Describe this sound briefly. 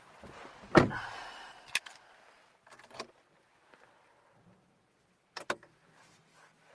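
Car door being shut while someone gets into a Volkswagen Golf.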